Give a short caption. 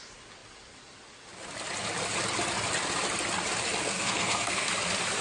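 A small waterfall splashing down a mossy rock gorge.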